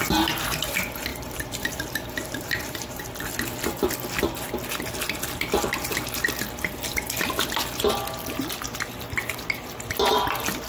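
Dry red wine poured from a bottle into a bowl of cut fruit: a continuous splashing, trickling pour with irregular drips and a few louder splashes.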